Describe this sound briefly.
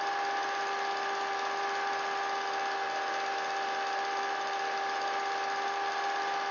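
Steady motor-like whine with several held tones over a light hiss, unchanging throughout.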